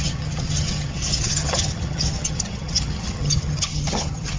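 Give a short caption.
Rustling and short crackles of herb leaves and stems being handled, over a steady low rumble on the microphone.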